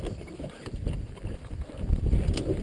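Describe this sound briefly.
Pine branches and needles crackling and scraping against the quad and the helmet camera in short bursts.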